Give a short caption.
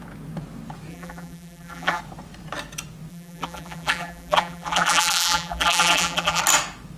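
Hands handling a red plastic Megahouse 'Choco de Coin' chocolate-coin maker: scattered clicks and knocks of plastic parts being fitted and pressed.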